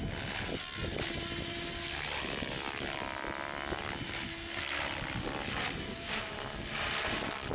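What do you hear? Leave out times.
Mikado Logo 550 SX electric RC helicopter in flight.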